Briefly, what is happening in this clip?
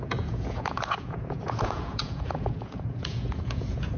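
Tarot cards being handled and shuffled: scattered light clicks, taps and scrapes.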